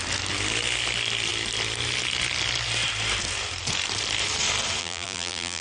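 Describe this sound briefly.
Yamaha Raptor ATV engine running at a distance as it rides through deep snow, under a steady hiss with scattered crackling clicks.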